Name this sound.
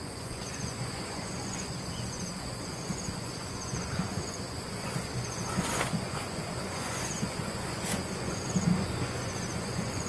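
insects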